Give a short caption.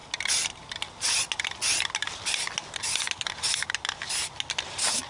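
Aerosol spray-paint can being shaken.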